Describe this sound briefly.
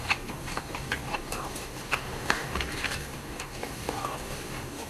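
A person biting and chewing bento food taken up with chopsticks: small wet mouth sounds and sharp clicks.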